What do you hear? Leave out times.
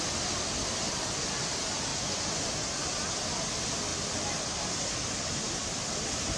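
Waterfall pouring onto rock close to the microphone.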